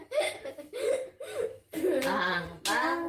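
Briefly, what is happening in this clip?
A woman and a young girl laughing and calling out without words, with hand claps from a clapping game.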